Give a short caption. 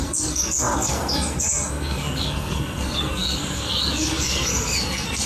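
A feeding flock of saffron finches mixed with double-collared seedeaters (coleiros) chirping, many short high calls overlapping all the while.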